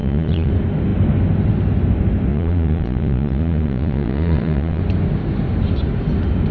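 Steady low rumble of outdoor ambience, with a few faint short high chirps about half a second in and near the end.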